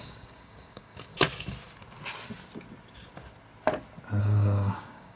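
Light knocks and handling noises, with two sharper clicks about a second and a half and about three and a half seconds in, followed by a brief low hum near the end.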